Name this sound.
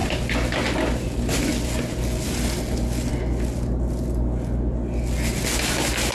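plastic packaging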